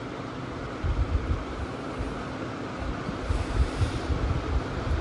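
Vegetables cooking gently in oil in a kadai: drumstick pieces, onion and turmeric. It makes a steady, quiet noise with low rumbles and a faint steady hum.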